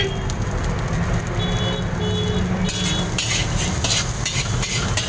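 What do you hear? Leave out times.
Steady low rumble of a street-side cooking stall, with short high beeps here and there.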